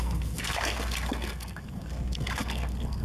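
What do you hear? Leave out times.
Hands splashing and squelching through thick muddy water in a dug pit while grabbing at trapped fish.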